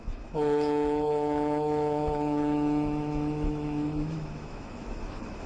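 A man chanting a mantra, holding one long note on a steady pitch for about four seconds.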